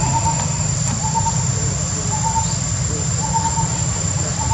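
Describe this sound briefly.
Outdoor woodland ambience: a steady high-pitched insect drone.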